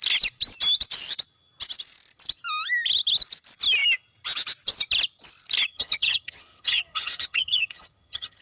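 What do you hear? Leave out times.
Caged oriental magpie-robin (kacer) singing loudly and without letting up: a fast, varied stream of high whistles, sliding notes and trills with only brief pauses.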